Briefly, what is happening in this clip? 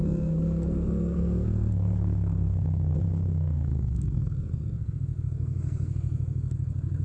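Yamaha MT-07's parallel-twin engine running under way, heard with no wind noise. Its note climbs under acceleration, drops sharply as if through gear changes, and falls back as the throttle eases, several times over.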